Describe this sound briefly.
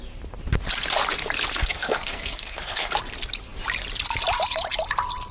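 Dry skins crackling now and then as small red onions are peeled by hand, over a low rumble.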